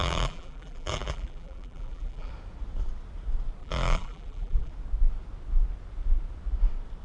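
Three short, sharp paintball marker shots: two about a second apart, then one more a few seconds later, over a steady low rumble on the microphone.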